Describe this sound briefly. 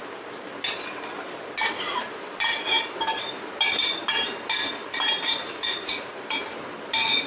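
Stainless steel bowl clinking against a spoon and the plate as it is tipped and tapped to empty okra masala out.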